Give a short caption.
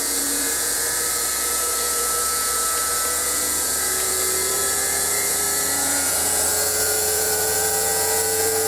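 Bench grinder motor and its grinding wheels spinning on a variable-frequency drive: a steady whine over a high rush of air.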